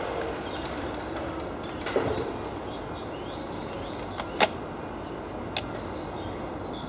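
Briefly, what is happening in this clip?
Woodland ambience: a steady background noise with a few short, high bird chirps, and scattered sharp clicks and knocks from hands working a large-format field camera on its tripod.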